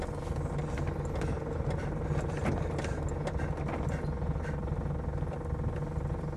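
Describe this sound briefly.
Car engine idling steadily, heard from inside the cabin, with a few faint clicks.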